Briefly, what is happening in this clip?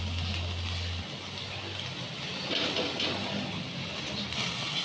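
Chicken roasting over an open gas-burner flame on a wire grill rack.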